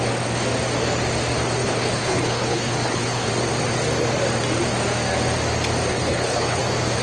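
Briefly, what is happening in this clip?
A steady low mechanical hum with several constant high-pitched whining tones above it.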